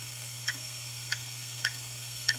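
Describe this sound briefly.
Samsung HD321KJ 7200 rpm hard drive, opened, with its spindle motor spinning up into a steady low hum.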